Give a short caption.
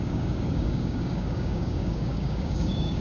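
Steady low rumble of distant road traffic.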